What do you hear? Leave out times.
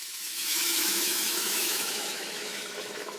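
Shrimp stock poured into a hot stockpot of sautéed onions and celery, sizzling.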